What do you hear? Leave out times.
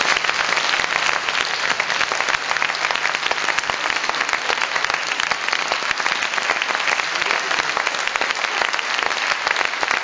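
Audience applauding.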